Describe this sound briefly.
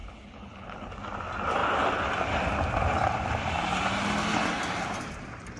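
A car driving fast on a gravel road, engine revving and tyres crunching and spraying gravel as it slides through a turn.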